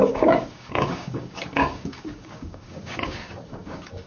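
Pigs, a sow and her two-week-old piglets, making short grunts: several close together in the first second or so, then fewer and fainter ones.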